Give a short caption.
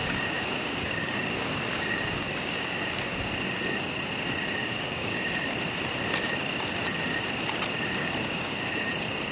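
Insect chorus of crickets: a steady high trill.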